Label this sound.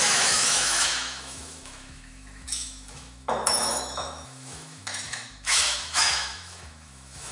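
cordless drill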